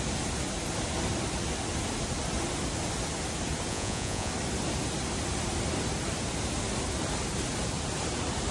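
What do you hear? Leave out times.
Waterfall pouring into its plunge pool: a loud, steady rush of falling water that does not change.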